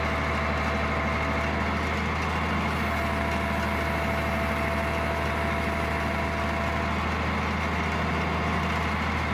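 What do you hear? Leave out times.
Tractor engine running steadily at a constant speed, heard from inside the cab while pulling a John Deere round baler.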